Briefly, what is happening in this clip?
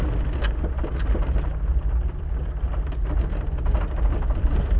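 Steady low rumble of a vehicle driving on a gravel dirt road, heard inside the cabin: engine and tyres on loose gravel, with a few sharp clicks and rattles.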